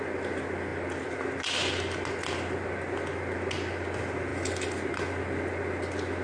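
Small clicks and taps of plastic parts being handled as the opened housing of a handheld mini fan and the wired block inside it are fitted together, the sharpest click about one and a half seconds in, over a steady faint hum.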